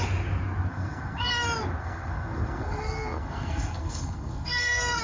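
A small kitten meowing four times, short high-pitched calls that rise and fall, the third one fainter and lower. A steady low hum runs underneath.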